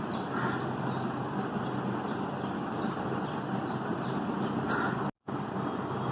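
Steady background hiss of room noise with a few faint, short higher sounds, cutting out abruptly for a moment about four and a half seconds in.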